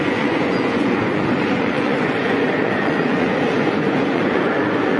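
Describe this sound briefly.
Steady drone of factory machinery in a concrete pipe plant's shop, a continuous rumble with faint hum tones and no sudden events.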